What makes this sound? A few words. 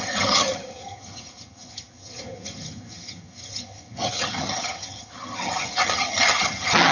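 spatula in pan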